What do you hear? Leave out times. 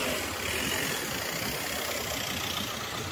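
Street traffic.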